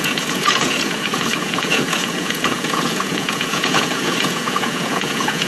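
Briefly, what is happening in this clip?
Land Rover driving over a rough bush track, heard from inside: a steady engine and rolling rumble with irregular knocks, rattles and squeaks from the body and suspension as it bumps along.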